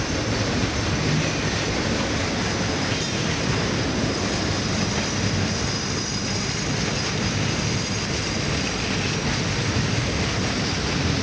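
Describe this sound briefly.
Double-stack container well cars of a freight train rolling past close by: a steady rumble and rattle of steel wheels on the rails.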